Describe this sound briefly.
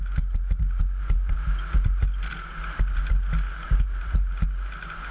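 Onboard sound of an unpowered speeddown soapbox racer rolling fast downhill on asphalt: heavy road rumble with frequent knocks and rattles over bumps, and a steady high whine.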